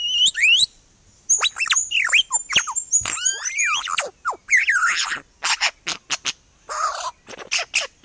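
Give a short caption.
Lyrebird singing at close range.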